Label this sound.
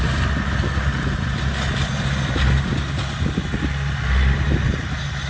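diesel engine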